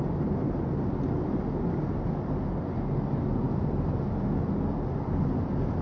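Steady low rumble of the escort tug's and container ship's engines passing on the river.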